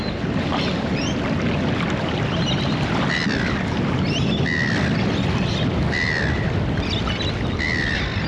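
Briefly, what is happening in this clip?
Steady outdoor background noise.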